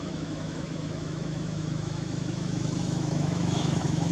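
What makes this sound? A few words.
vehicle engine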